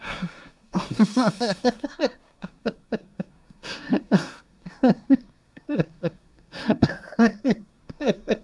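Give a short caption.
A man's put-on coughing, wheezing and gasping breaths, with short grunts in between, mimicking someone sick and short of breath.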